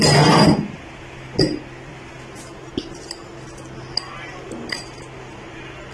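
Metal spoon clinking against a glass bowl while scooping syrupy candied fruit pieces out and setting them on a steel mesh strainer. A short scraping noise comes about half a second in, then one sharp clink and a few lighter taps and clicks.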